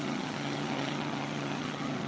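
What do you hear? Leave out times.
Motorboat engine of the tow boat droning steadily far below, heard from high above along with wind on the microphone.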